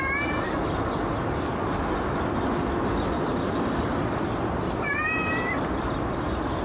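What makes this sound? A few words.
cat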